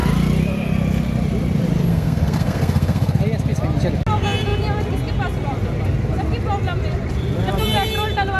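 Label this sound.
motorcycle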